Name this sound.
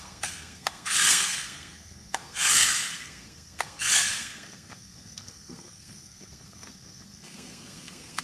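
RC car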